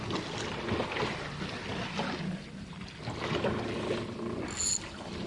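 Water lapping and slapping against the hull of a small boat drifting at sea, with wind and scattered light knocks. A brief high-pitched chirp sounds about four and a half seconds in.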